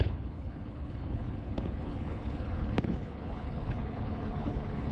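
Aerial fireworks shells bursting at a distance: a few sharp bangs, the loudest about three seconds in, over a steady low rumble.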